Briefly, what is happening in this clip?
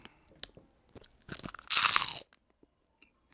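Close-up crunching of a snack at the microphone.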